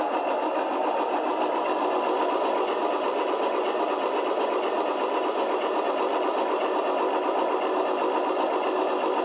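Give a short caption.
QSI Titan Q3 model-train sound decoder playing a GE FDL-16 diesel prime mover through a small speaker.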